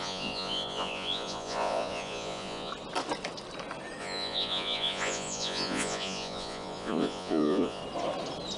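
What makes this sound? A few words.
wild boar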